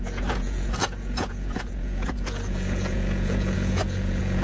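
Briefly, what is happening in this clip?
Compact excavator's diesel engine running steadily.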